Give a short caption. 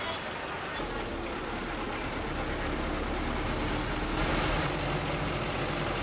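City bus heard from inside the cabin while it drives: a steady engine hum with road noise.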